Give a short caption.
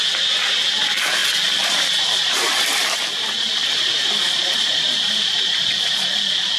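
A steady, high-pitched drone of insects.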